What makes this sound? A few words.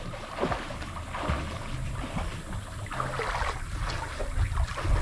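water splashing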